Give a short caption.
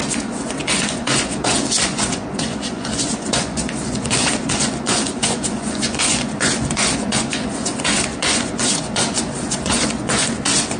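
A tarot deck being shuffled by hand.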